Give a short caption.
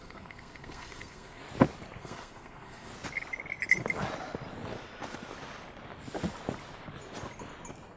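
Rustling and scattered soft knocks and clicks as a heavy shaggy sheepskin coat and blankets are handled and put on, with footsteps on grass. A faint high tone comes and goes in the background.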